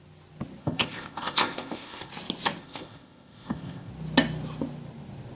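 Light clicks, taps and paper rustling as a pen and a clear plastic ruler are handled and set down on a sheet of paper, with one sharper click about four seconds in.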